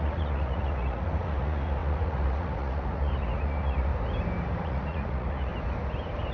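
Birds chirping, with many short high calls scattered throughout, over a steady low rumble.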